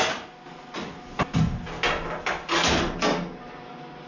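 Sheet-metal side panel of a Kubota L2350 tractor being worked loose and lifted off: a string of sharp metal knocks and rattles that stops about three and a half seconds in.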